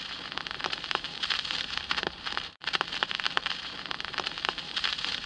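Crackling hiss of TV static with many small crackles, cutting out briefly about three seconds in.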